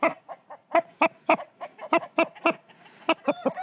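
Barred rooster clucking: a rapid run of short clucks, about three or four a second, moving into longer drawn-out calls near the end.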